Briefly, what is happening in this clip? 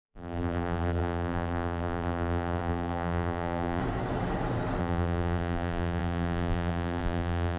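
Steady roar of jet aircraft on an airport ramp.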